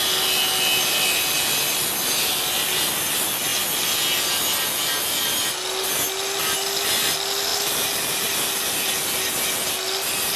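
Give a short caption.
Electric angle grinder running, its disc grinding over a welded steel sculpture made from old hand tools.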